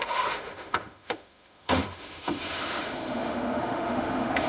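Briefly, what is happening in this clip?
Workshop assembly sounds: a run of sharp wooden knocks from a mallet tapping glued plywood parts together.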